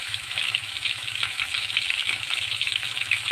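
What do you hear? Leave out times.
Milkfish pieces frying in hot oil in a steel wok, sizzling steadily with a dense crackle of fine pops.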